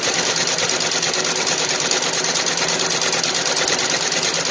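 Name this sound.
embroidery machine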